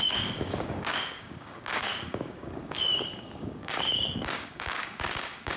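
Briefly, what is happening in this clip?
Fireworks going off in quick, irregular succession: sharp bangs and cracks, many with a brief high note on top.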